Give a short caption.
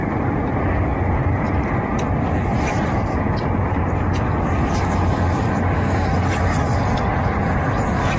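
Kayaks being paddled across a calm, shallow saltwater flat: steady water and paddle noise with a low rumble, and a few faint light splashes or ticks.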